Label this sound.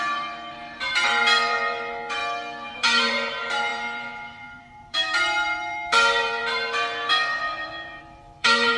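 church bells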